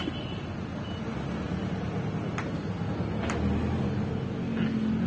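A few sharp clicks as the DCA ASM02-100A 4-inch angle grinder is handled, then near the end its motor starts running with a steady hum, over steady background noise.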